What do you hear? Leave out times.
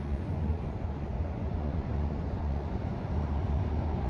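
Road traffic: articulated lorries and cars driving past, a heavy low rumble of diesel engines and tyres.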